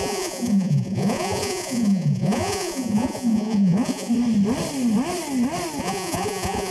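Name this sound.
motorcycle engine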